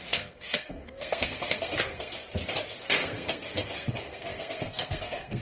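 A run of irregular knocks and clicks with a few low thumps among them, at uneven intervals throughout.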